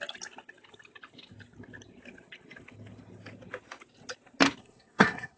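Water dripping and trickling from the plastic fabric softener dispenser cup lifted out of the centre post of an Electrolux LDD16 top-load washer. Near the end, two sharp clicks about half a second apart as the dispenser is set back in place.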